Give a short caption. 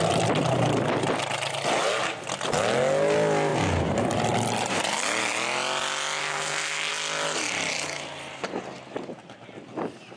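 Mega truck's engine revving hard.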